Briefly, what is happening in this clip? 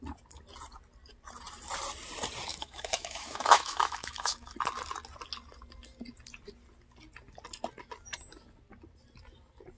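A person chewing and crunching food close to the microphone, in irregular, fairly quiet bursts with short pauses between them.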